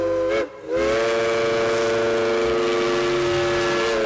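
Steam-locomotive whistle sound from a toy classic train, a steady chord of several pitches. One blast stops about half a second in; after a short gap a second, long blast starts and is held.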